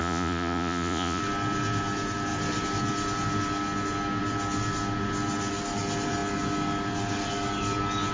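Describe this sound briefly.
Fingertips rubbing and massaging wet hair against the scalp, working in a hair tonic: a soft, irregular rustle that comes and goes over a steady hum.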